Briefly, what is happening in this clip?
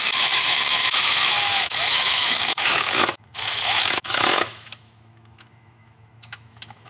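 Cordless electric ratchet driving down the thermostat housing bolts.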